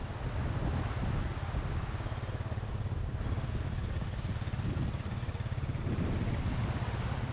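Wind buffeting the microphone: a steady loud rumble with a hiss over it.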